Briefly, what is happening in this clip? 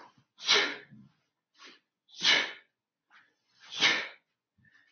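A taekwon-do practitioner's sharp, hissing exhalations, one with each movement of the pattern.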